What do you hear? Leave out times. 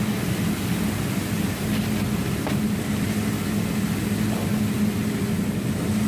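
Puffed-rice (muri) roasting machine running steadily: a motor-driven rotating drum hums and puffed rice pours out over a mesh sieve.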